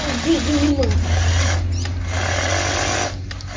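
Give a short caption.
Toy RC monster truck's small electric motor and gears whirring in short throttle bursts that start and stop many times, as it drives through wet mud.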